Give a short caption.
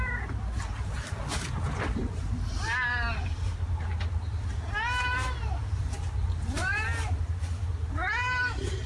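Domestic cat meowing repeatedly.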